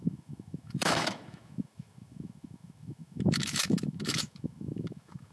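A 20-gauge shotgun fires once about half a second in, a single loud blast. A few quieter sharp clacks follow about three to four seconds in.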